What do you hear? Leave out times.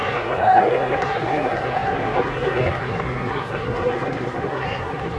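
Spectators chattering in a stadium, many voices overlapping.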